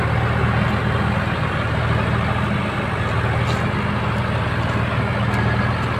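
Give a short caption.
Two diesel tractor engines, a Swaraj 735 FE and a Mahindra, running hard under full load as they strain against each other in a tug-of-war, the Swaraj also dragging a heavily loaded trolley. A steady low drone that holds without a break.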